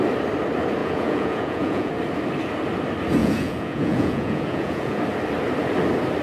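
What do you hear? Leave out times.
Interior noise of an Ezh3RU1 metro car on the move: a steady rumble and clatter of wheels on the rails.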